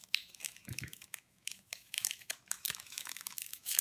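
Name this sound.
candy wrapper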